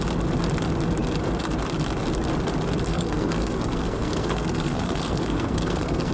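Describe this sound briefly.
Car driving on wet roads in the rain, heard from inside the cabin: a steady hiss of tyres and rain over a low road rumble.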